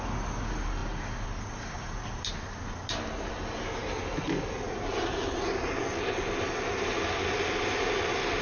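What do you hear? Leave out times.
Hand-held propane torch on a cylinder.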